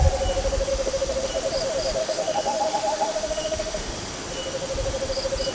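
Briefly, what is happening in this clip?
Owls hooting.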